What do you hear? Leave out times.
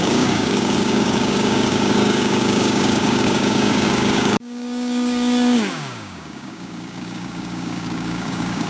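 FF-320 Pegasus four-cylinder boxer model-aircraft engine running on the ground while being tuned: it holds a fairly high steady speed.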